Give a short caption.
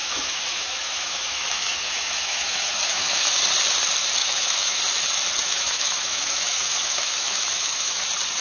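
Food frying in hot oil in a pan.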